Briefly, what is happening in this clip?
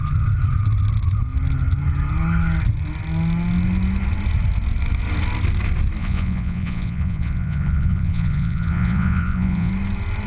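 Honda S2000's four-cylinder engine heard from inside the open cockpit during an autocross run, revving up and falling back again and again through the cone course.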